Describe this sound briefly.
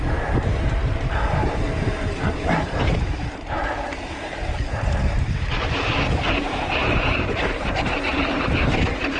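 Mountain bike ridden fast downhill over rough ground, heard from the rider's GoPro: wind buffeting the microphone with the bike rattling and knocking.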